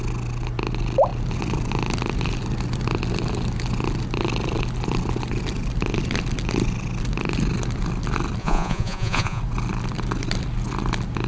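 Recorded cat purring as a steady low rumble, mixed with scattered crackles of a recorded wood fire. About a second in, a short rising bubble-pop sound plays as a bubble-shaped button is tapped.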